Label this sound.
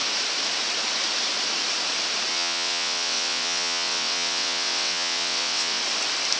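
rain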